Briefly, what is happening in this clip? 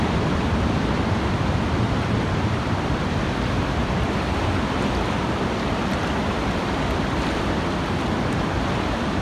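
The West River in flood, running high and fast: muddy water rushing over submerged boulders in a steady, unbroken rush.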